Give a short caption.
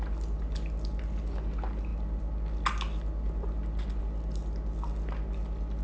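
Close-up wet eating sounds of a ripe East Indian mango being sucked and bitten off the fruit by mouth: soft squishy slurps and lip smacks, with a few louder wet smacks spaced through it, over a steady low hum.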